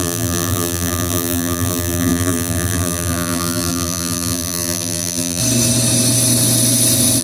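Tormek T4 wet sharpener running with a steady motor hum, and a knife edge grinding under light pressure against its turning coarse-graded wet stone, a steady hiss that grows a little brighter about halfway through.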